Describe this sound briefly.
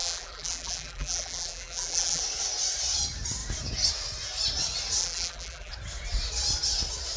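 A colony of bats squeaking: a dense, high-pitched chatter of many overlapping squeaks that runs on throughout.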